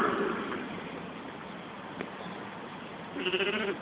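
A sheep bleats once, faintly, near the end, after a quiet stretch.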